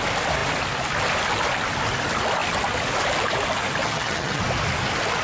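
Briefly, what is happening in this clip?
Small sea waves breaking and washing up a beach shore.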